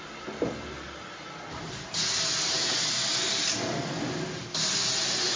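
Carpet extraction wand spraying and sucking on the carpet, with a loud hiss that starts about one and a half seconds in, drops for about a second, and then comes back.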